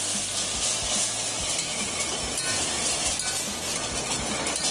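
Cold milk hitting a hot butter-and-flour roux in a stainless steel saucepan and sizzling, while a utensil stirs and scrapes the pan. The milk is being added a little at a time to start a white sauce. The sizzling hiss runs steadily, with short scraping ticks throughout.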